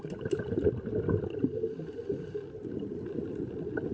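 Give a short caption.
Muffled underwater noise heard through an action camera's waterproof housing.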